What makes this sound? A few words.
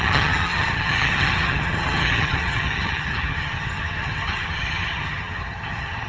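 rumble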